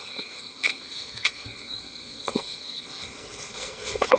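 A few soft taps, then one sharp knock about four seconds in as a wooden rolling pin comes down on a floured wooden board to roll out dough. Faint, steady insect chirring runs underneath.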